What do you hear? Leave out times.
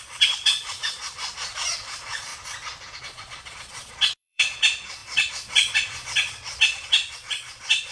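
Japanese green woodpecker nestlings begging from the nest cavity.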